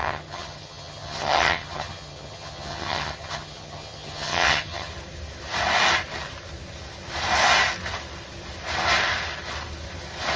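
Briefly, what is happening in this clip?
Foam sponges loaded with thick cleaner suds being squeezed by hand.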